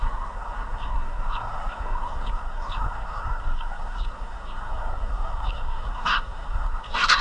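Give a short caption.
Flock of wild geese honking in flight, many short calls overlapping.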